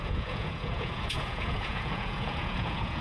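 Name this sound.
draisine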